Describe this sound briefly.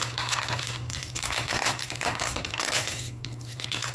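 Foil wrapper of a Pokémon TCG Battle Styles booster pack being torn open and crinkled by hand.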